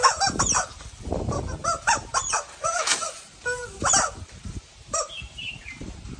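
Rubber screaming chickens squawking in a string of short honking squeals, loudest and most crowded at first and thinning out toward the end. Dull thuds of a straw broom beating the dirt ground come in among them.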